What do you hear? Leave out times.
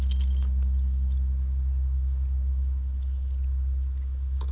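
A steady low rumble.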